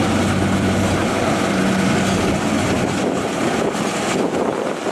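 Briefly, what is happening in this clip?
Kubota DC-70 rice combine harvester running steadily as it cuts rice: a continuous engine and machinery drone with a steady low hum.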